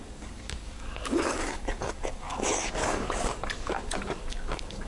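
People eating at a table: noodles slurped in two longer hissy pulls, with chewing and short clicks of chopsticks against bowls and plates.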